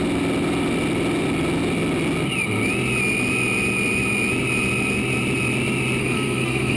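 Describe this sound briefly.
V8 engine of a light-modified pulling tractor running steadily at idle.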